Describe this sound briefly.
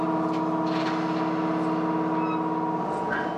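Chichibu Railway 7500 series electric train running, heard from the front of the train: a steady hum of several even tones with scattered clicks.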